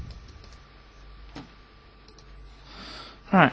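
A few faint computer mouse clicks over a steady low hum.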